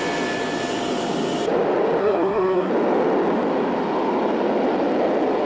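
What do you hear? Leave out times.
Jet engines of F-4G Phantom II Wild Weasels (General Electric J79 turbojets): a whine with steady high tones over a rushing noise.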